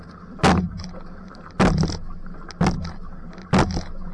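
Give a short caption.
Outrigger canoe paddle strokes in a fast sprint.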